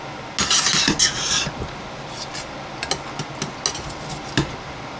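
Metal slotted spoon and ladle clinking and scraping against a stainless steel pot while the braised chicken and vegetables are turned over. A quick run of clinks comes about half a second in, followed by a few single taps.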